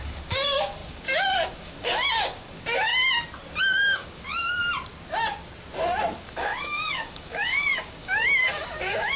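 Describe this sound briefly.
Newborn puppies crying.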